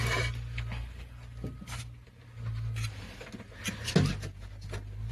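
Close handling noise of hands working among a wiring harness and cloth: rustling and rubbing, scattered clicks, and one sharper knock about three and a half seconds in. A low steady hum lies underneath and stops near the end.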